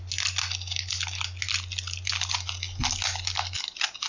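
A small latex balloon is handled and squeezed out over a glass bowl, making a run of quick, irregular crackling clicks.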